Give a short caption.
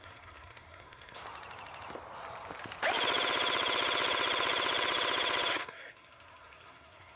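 Airsoft rifles firing on full auto.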